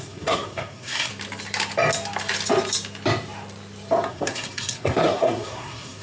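Wooden chopsticks clacking and scraping against mantis shrimp shells and the metal steamer pot as the shrimp are arranged in layers: irregular sharp clicks, a few with a brief ring.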